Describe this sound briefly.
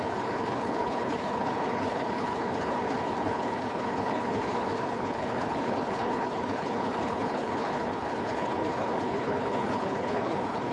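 Class 33 diesel locomotive's Sulzer eight-cylinder engine idling steadily while the locomotive stands, a dense engine clatter with a steady high whine running through it.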